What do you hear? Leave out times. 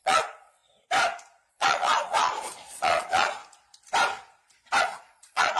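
Dog barking repeatedly in quick runs of sharp barks.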